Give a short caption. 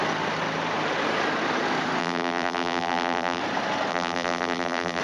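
Engines of 6x6 amphibious ATVs running as the skid-steer machines drive through soft mud.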